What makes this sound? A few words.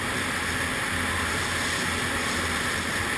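ATV engine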